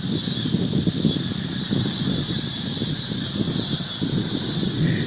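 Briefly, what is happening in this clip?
Steady high-pitched insect chorus with a fine pulsing buzz, over the low, gusty rumble of wind buffeting the phone's microphone.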